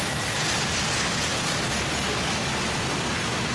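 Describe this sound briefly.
Freight train of CSX bulkhead flatcars loaded with steel slabs rolling past close by: steel wheels running on the rails, a loud, steady noise.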